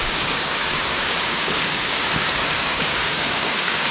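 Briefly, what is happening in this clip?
Steady rushing hiss of a waterfall's falling water.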